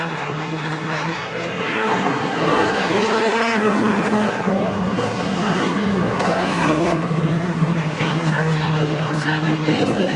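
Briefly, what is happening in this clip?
Engines of compact stock cars racing on a short oval, several cars at once.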